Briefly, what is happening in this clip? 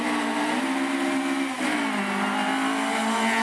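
Rally car engines revving hard.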